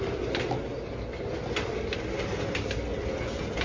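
Steady rumbling noise of moving along a shop aisle, with a low thump at the start and a few light clicks.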